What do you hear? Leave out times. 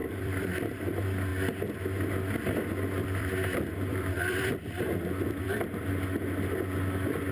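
Racing outboard motor on a powerboat running at steady high revs flat out, over the rush of spray and wind, with a few sharp knocks.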